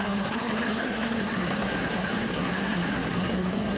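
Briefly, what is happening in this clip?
Electric motors and propellers of a small remote-controlled aircraft, heard from its own onboard camera, buzzing steadily.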